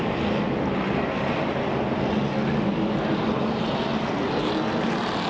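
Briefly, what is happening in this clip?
A field of NASCAR trucks racing around the track, their V8 engines making a continuous loud drone whose pitch wavers up and down as trucks pass.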